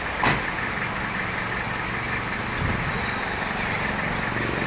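Truck engine idling steadily, with one sharp knock about half a second in and a fainter one near the end.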